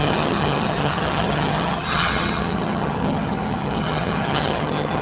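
Toyama Chiho Railway streetcar moving along the track: a steady electric-motor hum under rolling wheel noise, with thin high-pitched wheel squeal joining from about two seconds in.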